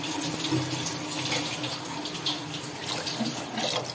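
Water being poured into a cooking pot of fried chickpeas and masala: a steady watery rush.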